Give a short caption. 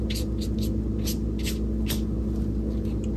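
Steady low electrical hum.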